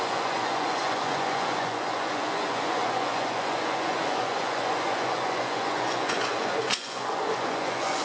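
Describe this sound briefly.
JR Shikoku 2000-series diesel railcars running steadily as one train creeps slowly up to the other for coupling.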